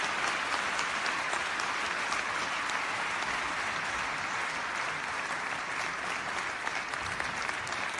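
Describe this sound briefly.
Audience applauding: dense, steady clapping from many people, held for the whole stretch.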